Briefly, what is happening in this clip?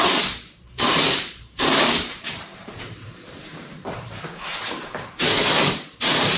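Compressed-air gravity-feed spray gun spraying surfacer in short trigger pulls: a hiss of air and paint in eight bursts.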